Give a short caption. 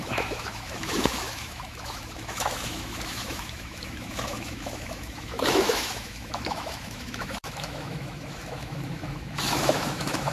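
Running water.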